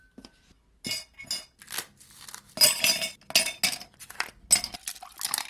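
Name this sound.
paper bag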